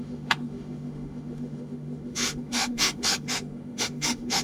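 High-strength contact spray adhesive sprayed from an aerosol can in about ten short, quick bursts, in two runs, onto the back of a piece of felt. A single faint click comes about half a second in.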